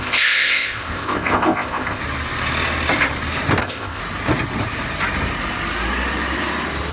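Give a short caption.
Autocar garbage truck with a New Way Sidewinder side-loader body: its engine runs with a steady low drone while the hydraulic arm whines up and down in pitch.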